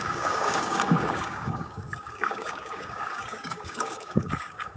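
Sea water sloshing and splashing against the hull of a small outrigger boat (bangka) in choppy water, with two sharp knocks, about a second in and near the end.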